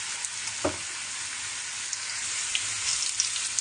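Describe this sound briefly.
French fries frying in hot oil.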